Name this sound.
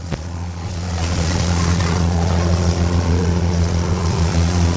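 engine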